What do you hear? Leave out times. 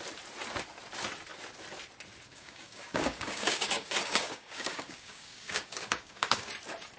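Cardboard shipping box being torn open and its flaps bent back by hand, in several bursts of crackling and ripping cardboard.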